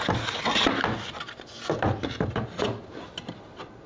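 Handling of a drilled plywood board and a steel Forstner bit: a run of light wooden knocks and clicks with scraping, as the bit's shank is pushed against a hole that is too tight for it. The knocks thin out near the end.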